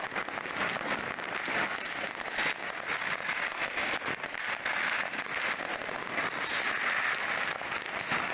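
Fireworks and firecrackers going off all around, with many overlapping bangs, pops and crackles in a dense, unbroken stream.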